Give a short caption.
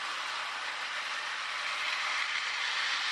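Marx tinplate model train running on tinplate track: the E7-motored boxcab's gearing and wheels give a steady whir and rattle on the rails.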